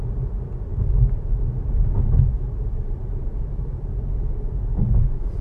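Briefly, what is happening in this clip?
Steady tyre and road noise of an electric Tesla Model S cruising at about 40 mph, a low rumble with no engine note.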